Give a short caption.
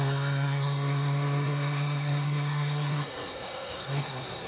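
Yamaha FS1 moped's 50cc rotary-valve two-stroke single, fitted with a 12.8 hp cylinder kit, on a full-throttle dyno power run.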